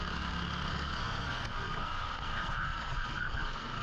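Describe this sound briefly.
Rental kart's 14 hp engine running continuously on track, its pitch shifting a few times.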